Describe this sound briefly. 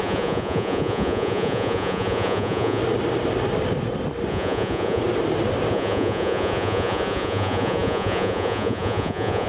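Motor boat running steadily through a choppy sea, its engine under water rush and wind buffeting the microphone.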